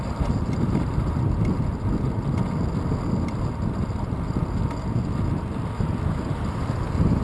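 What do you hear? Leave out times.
Wind buffeting the microphone of a handlebar-mounted camera on a bicycle riding along a paved road: a steady low rushing that rises and falls.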